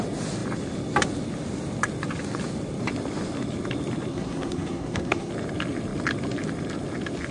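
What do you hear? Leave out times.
Food preparation: a table knife scraping and spreading mashed avocado on toast.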